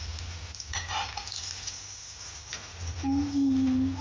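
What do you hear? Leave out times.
Metal spoon clicking and scraping against a nonstick frying pan as it works under the edge of a frying pancake.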